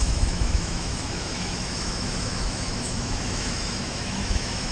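Insects chirring steadily in a high, even drone over a quiet outdoor background, with some faint low rumble.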